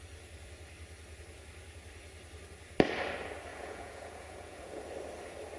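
A single loud firecracker bang about two and a half seconds in, echoing away over the next few seconds. Under it runs a low, steady, pulsing engine rumble.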